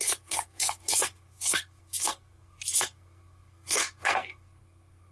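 A deck of tarot cards being shuffled by hand: a run of quick swishes, about four a second at first, slowing to single swishes spaced further apart, then stopping about four and a half seconds in.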